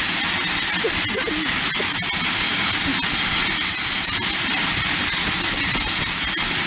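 Loud jet engines of a Cessna 560 Citation business jet running steadily: a constant rushing noise with a high turbine whine on top.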